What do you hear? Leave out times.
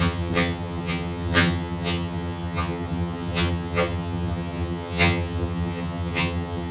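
Panel-mount rotary selector switches and pushbuttons on an electric brewing control panel clicking as they are turned and pressed: about a dozen sharp clicks at uneven intervals, over a steady low hum.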